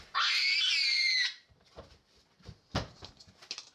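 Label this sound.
child scream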